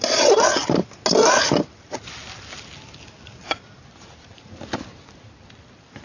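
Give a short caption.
Metal ladle scraping and stirring thick spice masala in a metal kadai as it cooks.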